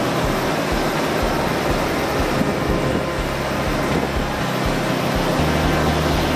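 Steady rush of river water, with a low wind rumble on the microphone.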